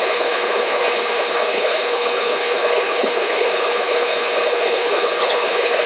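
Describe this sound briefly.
A steady whirring hiss with a constant hum, like a running fan, unchanged throughout.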